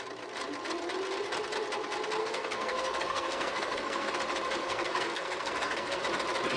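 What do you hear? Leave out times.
Older domestic electric sewing machine stitching a hem in denim.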